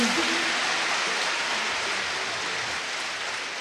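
A steady, even hiss that slowly fades, with no instruments or voice over it; a sung note trails off right at the start.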